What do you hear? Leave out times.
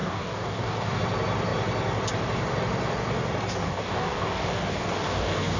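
Semi-truck's diesel engine running steadily under way, heard from inside the cab along with road noise and a few light clicks and rattles.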